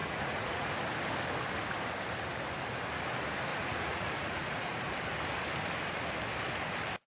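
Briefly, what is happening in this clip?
Steady rush of fast water tumbling over rocks in a mountain stream.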